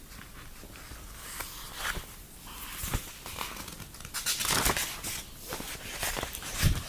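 Paper rustling as the pages of a hardcover picture book are handled and turned, in a few short bursts, loudest about four and a half seconds in.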